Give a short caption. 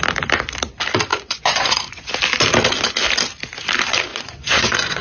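Inflated tofu-dreg slime under a crystal-slime skin, pressed and squeezed by hand, crackling with many small pops.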